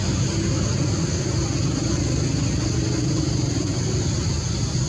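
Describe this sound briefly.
Tropical forest ambience: insects keep up a steady high-pitched drone. A few short bird chirps come through, over a low steady rumble.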